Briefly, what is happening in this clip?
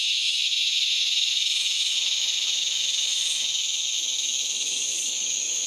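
Razor grinder cicada (Henicopsaltria eydouxii) calling.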